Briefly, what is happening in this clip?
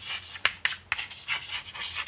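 Chalk writing on a chalkboard: faint, uneven scratching and rubbing strokes as letters are formed, with a few sharp taps of the chalk.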